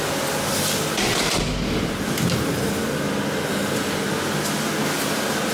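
Steady hum of an elevator's machinery while the called car is on its way. A quick run of three clacks comes about a second in, with a lighter knock a second later.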